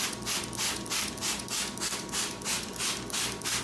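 Trigger spray bottle squeezed rapidly, about four short hissing sprays a second, misting water onto potting soil to moisten the seeds.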